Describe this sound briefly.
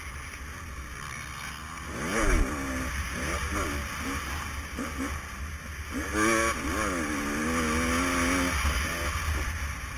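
Motocross dirt bike engine revving up and down over and over as the rider opens and closes the throttle around the track.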